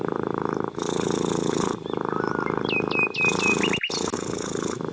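Grey tabby cat purring steadily, the purr breaking with each breath about once a second. Small birds chirp over it a few times, with a quick run of calls about three seconds in.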